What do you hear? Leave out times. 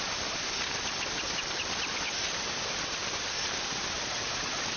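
Shapeoko XXL CNC router's trim-router spindle running at speed and cutting Baltic birch plywood.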